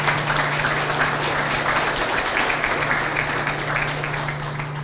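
An audience applauding with many hands clapping, swelling at the start and dying away toward the end.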